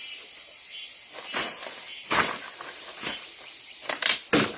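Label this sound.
knocks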